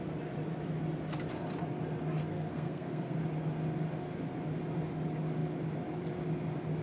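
Airliner jet engines running with a steady, even hum, heard inside the passenger cabin as the plane rolls along the runway, with a few light clicks or rattles about one and a half seconds in.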